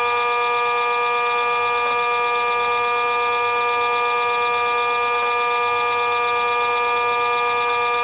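Lincoln SP-250 MIG welder's wire-feed drive motor running at a constant speed with a steady whine, pulling .023 wire off the spool and pushing it through the gun liner.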